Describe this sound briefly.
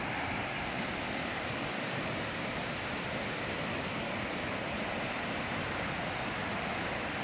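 A swollen, muddy river in flood after heavy rain.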